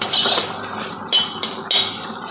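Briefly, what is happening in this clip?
Metal spatula scraping and clacking against a pan, stirring soybeans as they fry.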